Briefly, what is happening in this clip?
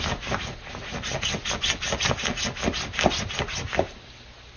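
Two small dogs play-wrestling on a bed, their paws and bodies scuffling and rustling the sheets and pillow.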